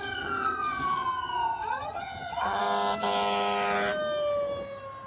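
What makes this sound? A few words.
fire engine siren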